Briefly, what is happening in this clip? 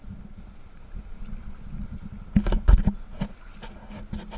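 River water heard through a submerged camera as a muffled low rumble.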